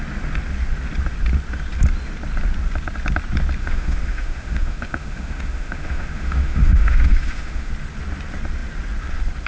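Mountain bike riding fast down gravel forest singletrack: a steady low tyre rumble and wind buffeting, with scattered rattles and clicks from the bike over bumps and a heavier jolt a little past halfway.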